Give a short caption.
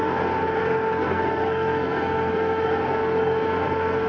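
Boatyard travel lift's engine and hydraulic pump running steadily with a constant high whine over a low hum, holding a cabin cruiser in its slings for haul-out.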